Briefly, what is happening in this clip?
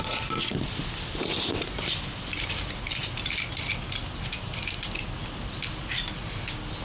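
A cluster of light clicks and taps, with a brief faint clink, as a small metal-framed emblem is pressed and fitted into a recess cut in a wooden paddle; afterwards only faint handling ticks.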